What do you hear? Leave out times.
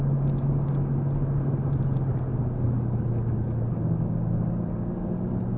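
Car engine and road noise heard from inside the cabin: a steady low drone that shifts in pitch now and then as the revs change.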